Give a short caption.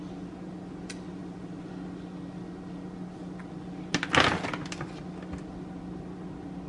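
Steady low hum of a kitchen appliance.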